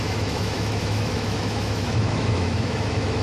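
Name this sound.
truck engine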